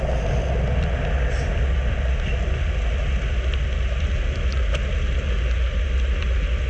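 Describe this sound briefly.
Steady wind rush buffeting a bike-mounted camera's microphone, with tyre hum, as a road bike rolls at about 35 km/h.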